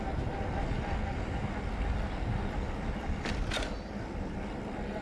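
Steady low rumble of a bicycle rolling along a street, tyre and wind noise on a bike-mounted camera, with two sharp clicks close together a little past halfway.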